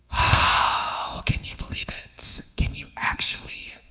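A long, breathy sigh into a close microphone, about a second long and the loudest sound here, followed by short whispered, gasping breaths.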